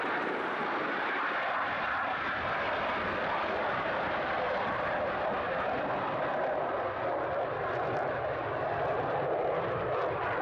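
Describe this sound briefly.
Boeing F-15QA Eagle's twin General Electric F110 turbofans at high power as the jet climbs out after a touch-and-go: a loud, steady jet roar that deepens gradually as the aircraft pulls away.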